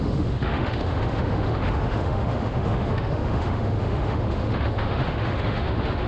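Heavy wind noise on the microphone over a steady low engine hum from a moving road vehicle.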